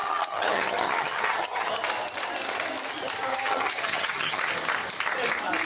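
A small crowd applauding and cheering, with dense clapping that sets in about half a second in under shouts and excited voices.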